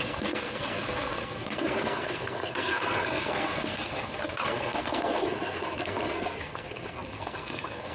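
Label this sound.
water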